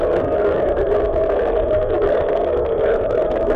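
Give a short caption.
Steady, loud rush of wind and riding vibration on a bicycle-mounted action camera's microphone, a muffled, unbroken drone while the bike is moving.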